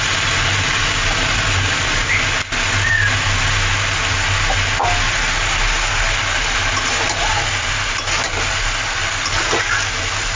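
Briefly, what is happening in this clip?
Vegetables sizzling in oil in a metal kadai as they are stir-fried, a metal spatula scraping against the pan now and then through a steady frying hiss.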